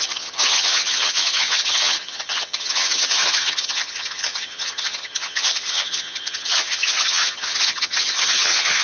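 Small translucent packaging bag crinkling and crackling continuously as it is pulled open and handled by hand.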